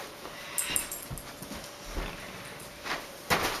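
A dog being moved aside as it shifts about, with a few scattered clicks and knocks around a second in and again near the end.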